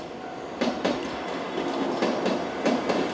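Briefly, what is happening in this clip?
Japanese level-crossing warning bell ringing steadily while a train passes over the crossing.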